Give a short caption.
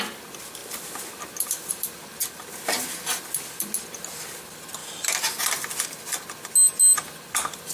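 A 7 mm socket ratchet clicking in short, irregular runs as it loosens the center screw of a transmission wiring harness connector.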